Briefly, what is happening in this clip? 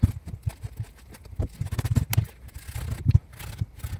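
Hands tearing off and rounding pieces of bread dough on a silicone pastry mat: irregular soft thuds and sharp little taps and clicks.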